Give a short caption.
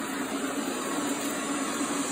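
Robot vacuum cleaner running on a rug: a steady motor-and-suction hum with a low steady tone.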